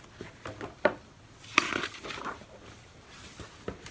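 An open hardcover picture book being handled and turned upright: a few short rustles and soft knocks from its pages and cover, the sharpest about a second in and just before two seconds.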